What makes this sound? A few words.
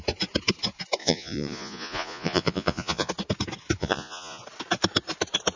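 hammer and chisel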